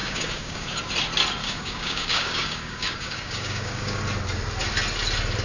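Diesel engine of a Rural King RK37 compact tractor running while it pulls a hay rake, with the rake's mechanism clattering. The engine hum grows louder about halfway through.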